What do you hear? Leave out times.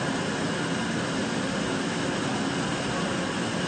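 Citizen A20VII CNC Swiss-type lathe running.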